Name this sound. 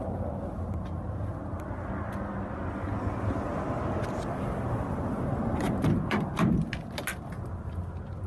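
car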